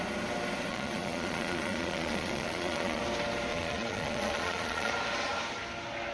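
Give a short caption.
Eurocopter EC155 helicopter running, its twin Turbomeca Arriel turbines giving a steady whine over a deep rotor rumble.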